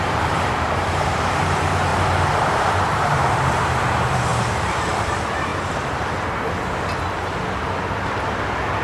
St. Mary's Hill - Whistle heard from St. Mary's hill
The whistle was recorded at 17:00 from the top of St. Mary's hill Owen Sound, Ontario. This is at a distance of apx. 2 km from the whistle itself.